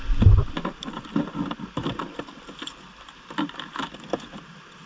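Irregular sharp clicks and crackles over a faint hiss, with a low thump about half a second in, as picked up by a camera underwater on a night dive.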